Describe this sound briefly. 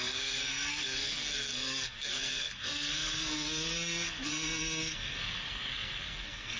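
Small-displacement dirt bike engine being ridden hard, revving up with its pitch climbing and dropping at each gear change, under heavy wind rush on the microphone.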